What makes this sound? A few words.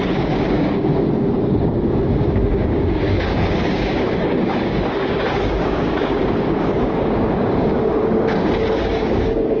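rain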